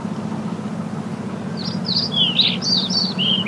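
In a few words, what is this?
bird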